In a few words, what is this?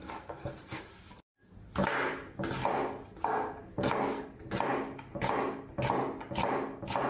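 knife chopping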